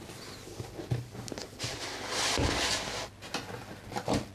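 Cardboard mailer box being handled and its tuck-in lid pulled open: faint scraping and rustling of cardboard with a few light taps and knocks, the loudest knock about two and a half seconds in.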